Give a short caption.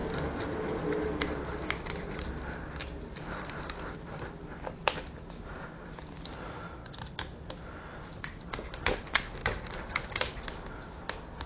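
Small hex driver and screw clicking and ticking against plastic as a wing screw is driven into its lock nut on a 1/8-scale RC buggy.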